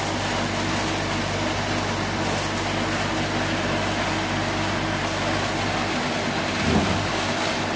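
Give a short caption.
Diesel engine of an Aimix AS-1.8 self-loading concrete mixer running steadily at an even pitch.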